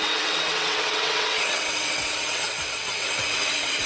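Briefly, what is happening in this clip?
Homemade table saw running and cutting through a wooden board fed along the fence.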